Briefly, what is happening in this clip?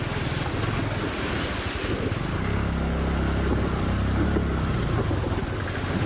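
Bajaj Boxer 150X's small single-cylinder four-stroke engine running under load as the motorcycle rides through a shallow, fast-flowing rocky stream, with rushing, splashing water and wind on the microphone.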